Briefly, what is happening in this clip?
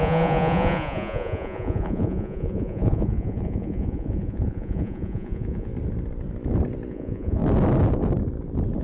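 Petrol chainsaw cutting a fallen branch.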